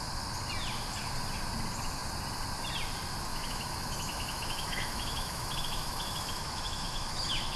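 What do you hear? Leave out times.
Steady insect chorus, a constant high drone, over a low rumble.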